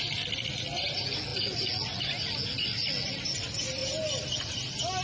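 A dense, steady chorus of high-pitched chirping from small animals, with faint distant voices underneath.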